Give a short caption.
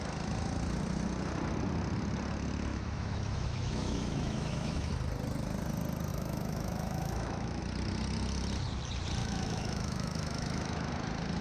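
Go-kart's small engine running hard, heard close from onboard, its revs rising and falling through the corners.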